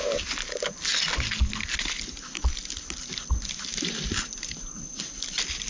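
Small knife blade scraping and prying in dry soil and leaf litter, with scattered soft scratches and clicks and a brief louder rustle about half a second in, as an egg-stage mushroom is dug out by hand.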